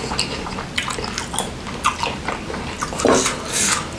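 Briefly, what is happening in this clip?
Close-miked wet squelching and clicking of fingers mixing rice soaked in gulai curry sauce with pieces of chicken satay.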